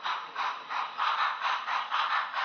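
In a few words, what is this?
model train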